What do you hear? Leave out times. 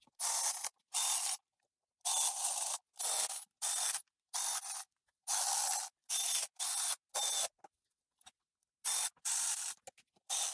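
Hand ratchet spinning valve cover bolts in.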